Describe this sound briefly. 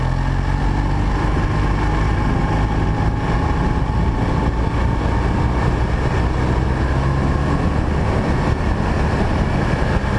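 BMW R1200 GS flat-twin (boxer) engine running under way, heard from a camera mounted on the bike, over a steady rush of wind.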